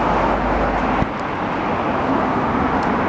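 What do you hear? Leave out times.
Yamaha V-Max 1700's V4 engine running steadily through an aftermarket SP Tadao slip-on muffler, with its level rising and falling a little.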